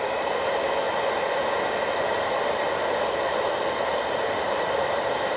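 Handheld hair dryer blowing hot air, switched on at the start and running steadily.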